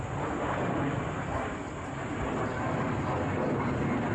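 Twin-engine jet airliner flying overhead, a steady broad rumble of engine noise.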